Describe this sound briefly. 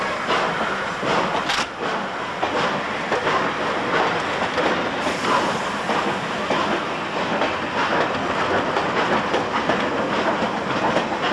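Steam locomotive pulling away.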